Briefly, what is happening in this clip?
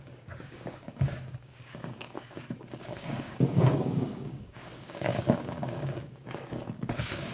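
Hands crushing and crumbling a crisp slab of pressed cleaning powder (baking soda, lemon Comet cleanser and chalk), with irregular crunches and crackles and loose powder pattering down.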